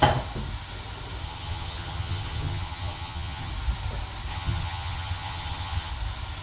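Spice-marinated lamb cubes sizzling in a frying pan with no added oil: a steady high hiss with an occasional sharp pop, about half a second in and again near the middle.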